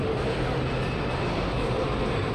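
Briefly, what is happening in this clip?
Steady background din of a busy indoor shopping mall: a continuous wash of crowd noise and people walking.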